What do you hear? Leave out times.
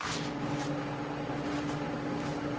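A steady hum holds one pitch throughout.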